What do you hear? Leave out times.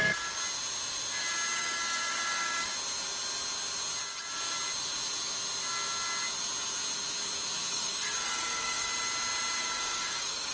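Optimum MB4 milling machine running, with a 6 mm end mill cutting a slot in metal under the table's power feed. A steady mechanical whine and cutting hiss.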